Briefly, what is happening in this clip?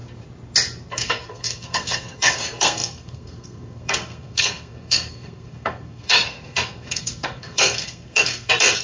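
Metal hand tools clinking and clicking, short sharp metallic strikes coming in irregular clusters, as the 12 mm exhaust nuts are worked on.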